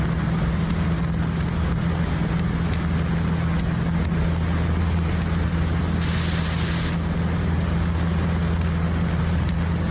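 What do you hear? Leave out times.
Steady drone of a propeller aircraft in flight: a constant low hum made of two steady low tones under an even hiss.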